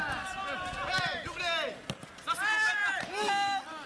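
Several men shouting and cheering over one another ('allez, allez'), loud and overlapping, with a single sharp knock about two seconds in.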